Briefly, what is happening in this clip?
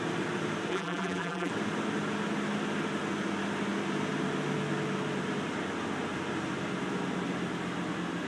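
Cummins ISL inline-six turbodiesel in a motorhome, running at high revs under load on a chassis dynamometer: a steady engine drone under a strong hiss.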